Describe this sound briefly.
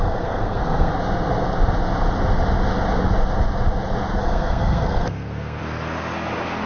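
Mercedes-AMG G 63's twin-turbo V8 running on the road, in several spliced takes that start and stop abruptly.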